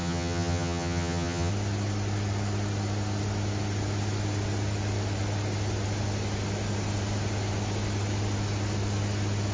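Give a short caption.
Steady drone inside a WC-130J Hercules in flight: its turboprop engines and propellers hum with one strong low tone over an even hiss.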